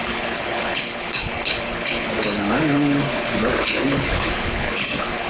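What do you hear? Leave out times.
Metal spoon clinking and scraping on a plate while eating, an irregular series of sharp clicks.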